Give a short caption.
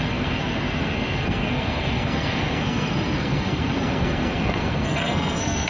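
City bus driving past in street traffic: a steady engine hum over road noise.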